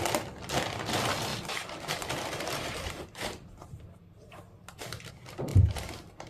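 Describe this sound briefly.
Tissue paper crinkling and rustling as gloved hands unfold the wrapping in a cardboard shoebox, in irregular bursts.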